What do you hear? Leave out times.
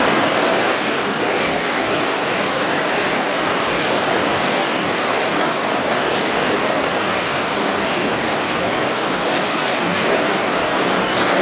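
Steady outdoor waterfront ambience: a continuous rushing noise of water and wind, with faint high chirps now and then.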